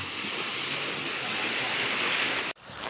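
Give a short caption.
Sea waves breaking and washing over the shallows, mixed with wind rushing on the microphone.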